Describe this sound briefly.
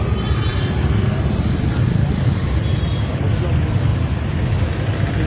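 Steady street noise of motor traffic with indistinct voices of people talking.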